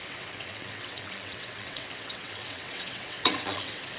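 Chicken karahi gravy sizzling in the pan, with a metal spatula clanking against the pan once about three and a half seconds in.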